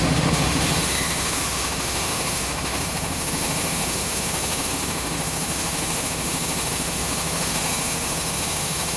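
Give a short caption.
Homemade engine-driven band sawmill running steadily while its blade cuts an old teak log butt.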